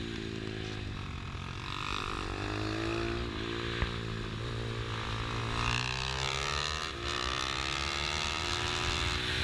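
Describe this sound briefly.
Pit bike engine heard from onboard.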